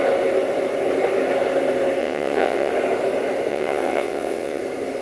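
Passenger train running away down the track: a steady rolling drone that fades slightly near the end as it recedes.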